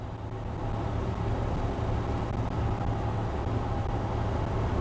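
Heavily loaded truck driving, heard from inside the cab: a loud, steady low engine drone with road noise. A faint steady whine comes in about halfway through.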